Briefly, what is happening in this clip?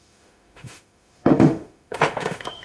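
Steel muffler tube and its outer shell being handled and fitted together on a wooden workbench.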